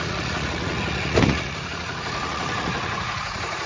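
Sterling tow truck's engine idling steadily, with one heavy thump about one and a half seconds in.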